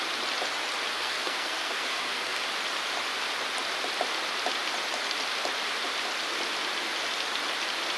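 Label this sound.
woodpecker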